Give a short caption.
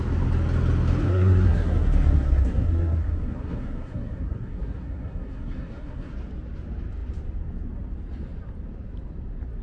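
A bus passes on the street.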